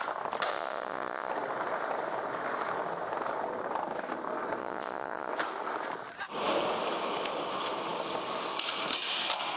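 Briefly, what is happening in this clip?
Skateboard wheels rolling over hard pavement, a loud steady rumble with scattered sharp clacks of the board.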